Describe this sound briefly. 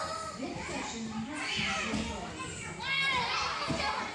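Many young children playing and calling out at once in a large indoor play hall, their high voices overlapping continuously, with an occasional light knock from the play equipment.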